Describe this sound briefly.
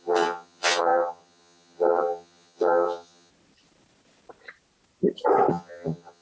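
A dog barking.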